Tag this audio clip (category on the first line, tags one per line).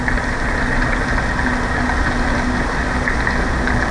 Soundscapes > Nature
alice-holt-forest
Dendrophone
modified-soundscape
nature
weather-data